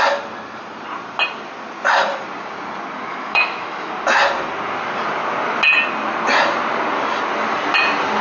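A man's sharp exhalations about every two seconds, in rhythm with kettlebell reps, alternating with light metallic clinks from the cast-iron kettlebell and its handle.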